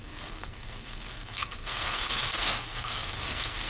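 Crinkling and rustling as a bundle of returned paint brushes is handled and sorted through, growing louder about one and a half seconds in.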